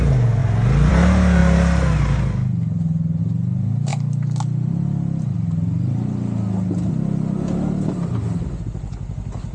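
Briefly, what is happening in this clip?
Side-by-side UTV engine running at trail speed, its revs rising and falling again and again as the throttle is worked.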